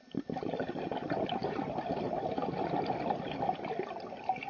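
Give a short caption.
Scuba diver's exhaled bubbles gurgling out of the regulator underwater in two long breaths.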